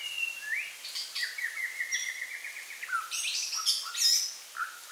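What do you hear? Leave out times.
Birds chirping and singing.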